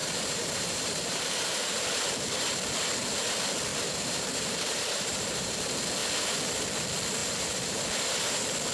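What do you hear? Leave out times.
Jet car's jet engine running flat out with the afterburner lit: a loud, steady roar with a thin high whine on top.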